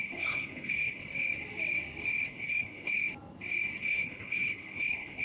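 A high-pitched trill that swells in even pulses about twice a second, breaking off briefly a little past the middle.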